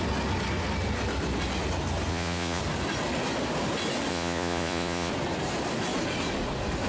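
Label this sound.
freight train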